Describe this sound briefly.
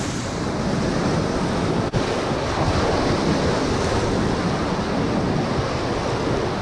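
Class IV whitewater rapids rushing, loud and steady, heard up close from a packraft running them.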